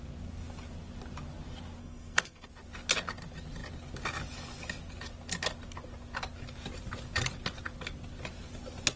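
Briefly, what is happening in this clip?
Scattered light clicks and taps as the Mac Mini's perforated metal plate and small internal parts are handled and snapped into place, over a steady low hum.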